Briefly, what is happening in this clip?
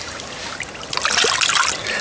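Wooden spoons being rinsed by hand in a shallow, spring-fed trickle of running water.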